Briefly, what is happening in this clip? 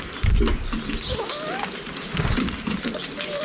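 Birds at a feeder.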